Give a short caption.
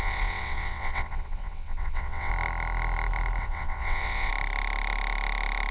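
Jeep Scrambler engine running steadily as the Jeep creeps forward over rock to a creek crossing, picked up by a camera on its hood, with the creek's rapids rushing alongside.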